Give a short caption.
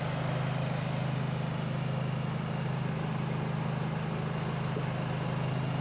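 Engine of a Toro stand-on machine running steadily as it drives slowly forward, an even drone with no change in speed.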